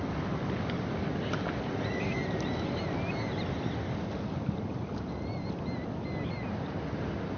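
Wind rumbling on the microphone, a steady low noise. Between about two and seven seconds in, a small bird chirps faintly several times.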